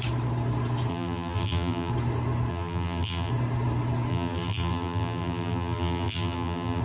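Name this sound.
scissors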